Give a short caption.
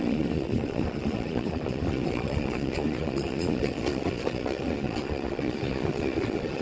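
Passenger train running on the rails: a steady rumble of the coach with wheels clacking over the track.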